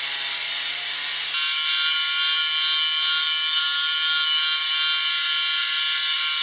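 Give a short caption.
Corded angle grinder with a flap disc spinning up and grinding rust off a steel axe head: a steady high motor whine with the hiss of the abrasive on the metal.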